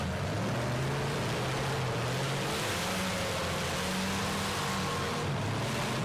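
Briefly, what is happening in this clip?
Several derby trucks' engines revving hard together, their pitch rising and falling over and over as they accelerate and back off.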